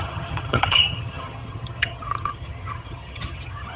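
Close-miked chewing of a crunchy snack: a quick cluster of crisp crunches about a second in, then a few scattered softer crunches.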